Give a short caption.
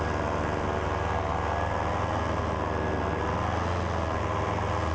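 Powered paraglider's (paramotor's) engine and propeller running, its pitch rising and falling as the throttle is eased up and down.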